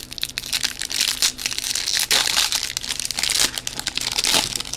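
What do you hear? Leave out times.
Foil wrapper of a jumbo baseball card pack crinkling and tearing as it is pulled open by hand.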